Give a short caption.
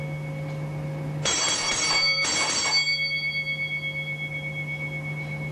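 A freight train of covered hopper wagons rolls past.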